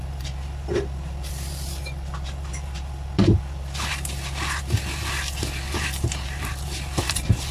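Hands squeezing softened butter, then kneading it together with granulated sugar in a bowl: a faint, gritty smearing and rustling with small clicks. A single sharp knock a little over three seconds in is the loudest sound, over a steady low hum.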